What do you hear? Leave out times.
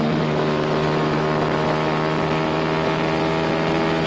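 Motor vehicle engine running steadily under way, its pitch sliding down and back up several times.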